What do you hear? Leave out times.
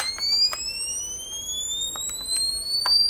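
Sine tone through a small speaker driven by a two-stage 2N3904 transistor amplifier, swept up and down by a function generator.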